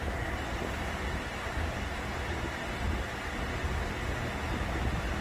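Steady low hum and hiss of a Prusa XL 3D printer's fans running while the machine waits, purging filament, before the print starts.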